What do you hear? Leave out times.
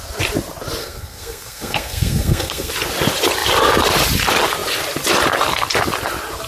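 Footsteps of a hiker climbing over rough rock and loose stones.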